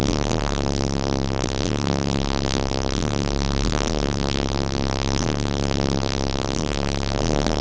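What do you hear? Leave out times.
Two 15-inch AA Chaos subwoofers playing bass very loud inside a car cabin, heard as a steady, distorted low drone with a regular beat running through it.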